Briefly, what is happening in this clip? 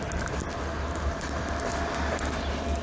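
Train of CFR passenger coaches rolling past, a steady low rumble with irregular clicks and knocks of wheels over rail joints and points, and a faint steady whine.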